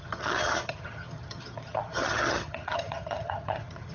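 A person eating noodles from a bowl with chopsticks: two short noisy slurps, then a run of light clinks of chopsticks against the bowl.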